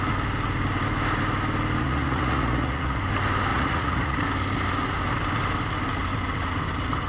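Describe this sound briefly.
Motorcycle engine running steadily while riding, with a steady rushing noise over it.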